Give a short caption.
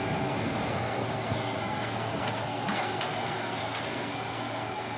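Tractor engine running steadily under load, driving a straw reaper (tudi machine) that cuts and chops the stubble into straw and blows it into a trolley; a steady mechanical drone.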